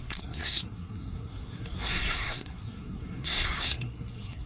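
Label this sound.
fishing reel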